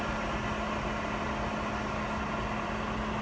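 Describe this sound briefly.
Steady cabin noise inside a Boeing 717-200 airliner taxiing: the even rushing hum of its rear-mounted Rolls-Royce BR715 turbofan engines and cabin air system, with a steady low tone running under it.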